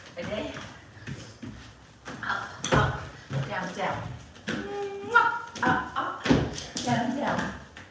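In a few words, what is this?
voice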